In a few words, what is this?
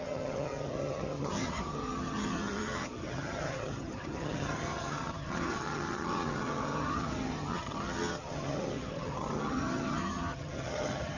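motorcycle engine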